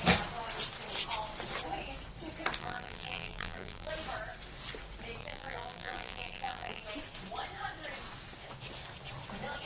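A litter of newborn American Pit Bull Terrier puppies nursing: wet suckling and smacking, with many short, high squeaks and grunts throughout, and crackling of the newspaper beneath them.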